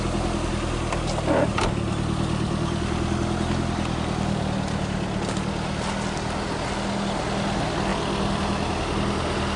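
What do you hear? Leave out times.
Lancia Delta's engine idling steadily, with a few sharp clicks from the car being handled.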